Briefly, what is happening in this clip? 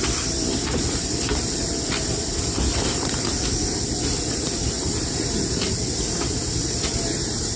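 Scattered soft taps and rustles in dry leaf litter and ash-covered soil, from bamboo poles poked into the ground and feet treading on dry leaves during hand-sowing of upland rice. Under them runs a steady high chirring of insects.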